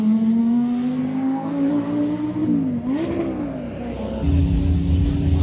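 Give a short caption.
Porsche 911 GT3 Cup race car's flat-six engine, loud, revving up and dropping in pitch as it shifts gear and drives past, again and again.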